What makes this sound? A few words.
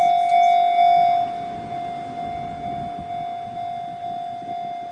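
level-crossing bell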